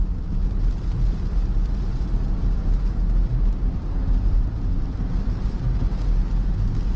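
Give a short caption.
Steady road noise inside a car driving through rain: a low rumble of engine and tyres with the hiss of tyres on the wet road.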